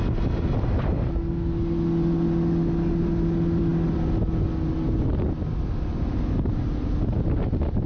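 Outboard motorboat under way: a steady engine hum that fades a little after five seconds, over wind buffeting the microphone and water rushing past the hull.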